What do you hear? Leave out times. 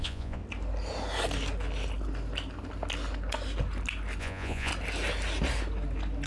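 Close-miked eating: chewing and biting into curried chicken, with fingers working rice and curry on a banana leaf, making many small wet clicks and smacks.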